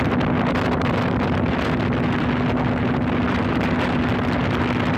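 Boat motor running steadily under way, a constant hum beneath heavy wind rushing over the phone's microphone.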